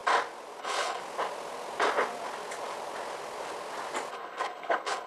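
A few sharp household knocks and clicks, scattered and irregular: the loudest comes just after the start, a pair follows about two seconds in, and another lands near the end.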